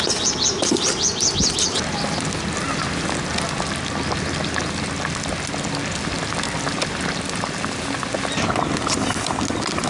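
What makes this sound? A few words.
bird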